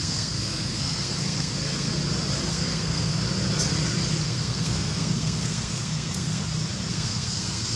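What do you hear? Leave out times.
Steady outdoor background: a low, constant rumble with a steady high-pitched hiss over it, and no monkey calls.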